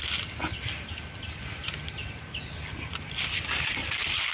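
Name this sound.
footsteps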